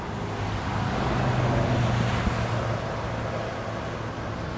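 Highway traffic: a steady rush of passing vehicles with a low engine drone that swells about two seconds in and then eases.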